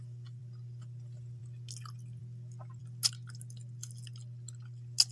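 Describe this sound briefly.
Close-miked eating: a person chewing rice and fish eaten by hand, with sharp wet lip smacks and mouth clicks at irregular moments, about a dozen in all. A steady low hum runs underneath throughout.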